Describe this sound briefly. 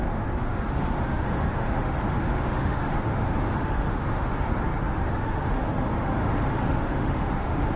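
A Royal Enfield Himalayan motorcycle running at a steady cruise, heard from the rider's camera, with wind rushing over the microphone. The engine note holds steady, with no revving.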